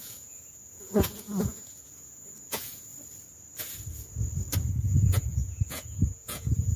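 Steady high-pitched drone of insects in the field, with two short pitched squeaks about a second in. From about three and a half seconds in come low scuffing thuds of footsteps on the soil.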